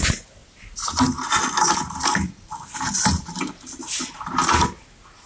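Hands handling the dusty metal chassis and cooling fan of a power amplifier: irregular clicks, scrapes and rattles, with a short rushing hiss near the end.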